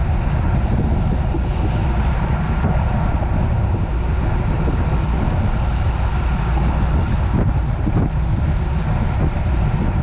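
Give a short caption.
Steady wind noise buffeting the microphone of a camera carried on a road bicycle riding at race speed.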